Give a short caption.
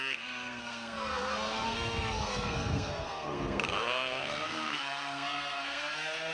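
Two-stroke racing scooter engines revving hard, the pitch climbing through each gear and dropping at each change, as several scooters pass in turn.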